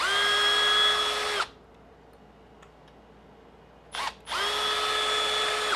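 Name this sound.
cordless screwdriver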